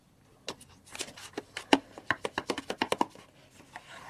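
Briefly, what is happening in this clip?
Stiff cardstock rustling, creasing and tapping as a folded paper box is handled and its glued flaps pressed.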